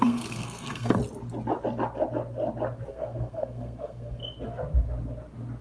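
Bathroom sink tap running in a short hiss, then water splashing in the basin in quick irregular splashes as hands rinse.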